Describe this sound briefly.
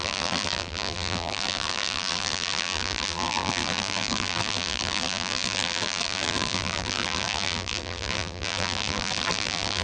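Clear plastic bag of dried rice vermicelli (bihon) crinkling and rustling in irregular bursts as it is handled and blocks of noodles are pulled out.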